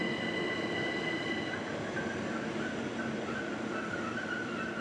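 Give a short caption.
London Overground Class 378 electric multiple unit pulling into the platform and slowing, growing louder as it draws near.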